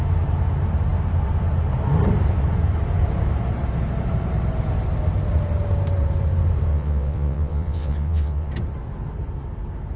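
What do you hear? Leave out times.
1980 Chevrolet Corvette's V8 droning steadily at speed, heard from inside the cabin with wind and road noise.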